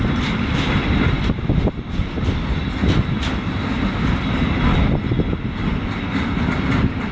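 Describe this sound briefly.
Intermodal freight train's wagons rolling past.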